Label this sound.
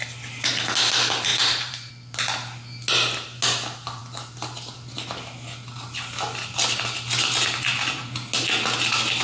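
knife scraping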